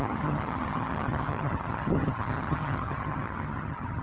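Wind buffeting a handheld phone's microphone outdoors: an irregular, gusty low rumble over a steady background hiss, with one stronger gust about two seconds in.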